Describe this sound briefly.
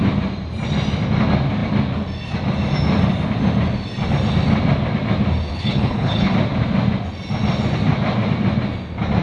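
Covered hopper cars of a CSX freight grain train rolling past, with a steady rumble of wheels on rail broken by a regular clickety-clack as the car trucks pass over the rail joints.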